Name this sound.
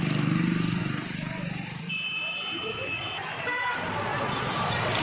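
street traffic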